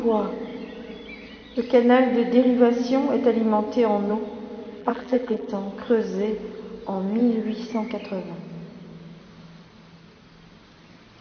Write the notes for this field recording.
Reading an info leaflet about the hydroelectric power plant, voice impro by Alice Just. Birds, train passing above. Tech Note : SP-TFB-2 binaural microphones → Olympus LS5, listen with headphones.